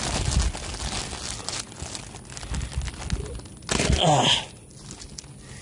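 Hands crinkling and tearing open a thin clear plastic bag, with crackling throughout. A little past three and a half seconds in there is a brief, louder sound that falls in pitch.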